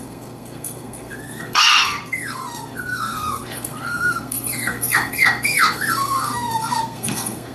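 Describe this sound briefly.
Young Sheltie/Aussie puppy yipping and whining.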